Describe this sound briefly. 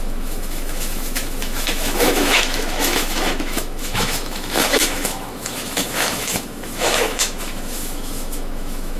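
Hands handling a trading-card hobby box on a table: scattered rustles, taps and knocks, with a few dull handling thumps.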